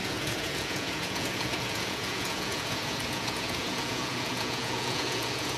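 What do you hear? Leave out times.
N gauge model trains running round the layout, a steady motor hum and wheel rumble on the track.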